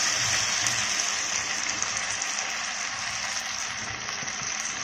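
Pan of stuffed bitter gourds sizzling steadily just after tamarind-jaggery water and a little plain water were poured in. The sizzle slowly dies down.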